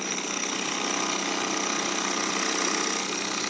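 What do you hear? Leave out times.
Scroll saw running steadily, its thin reciprocating blade cutting curved shapes out of a thick wooden plank.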